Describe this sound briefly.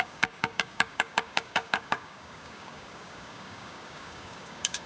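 Steady outdoor background hiss.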